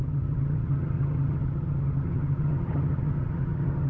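Yamaha MT-03 motorcycle engine running at a steady, even pitch while cruising at low speed, heard from the rider's seat over a haze of road and wind noise.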